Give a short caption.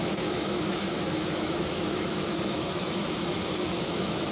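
Steady hum and hiss from an induction hob running both zones at full power, with 400 ml of water boiling in a stainless steel pot.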